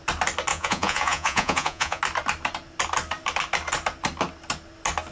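Typing on a computer keyboard: a quick run of keystrokes that thins to a few single key presses near the end.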